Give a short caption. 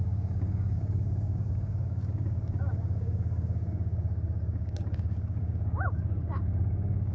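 A vehicle's engine running steadily with an even low drone as it drives along at a constant pace.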